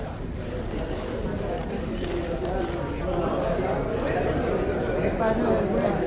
Girón, Santander. Tabacalera
Santader es una zona productora de Tabaco, en las tabacaleras se negocian las distintas clases de hojas, si son para el exterior o para el relleno. El audio es el ambiente de negocios boca a boca.
Santander Dept, Colombia, 7 February 2010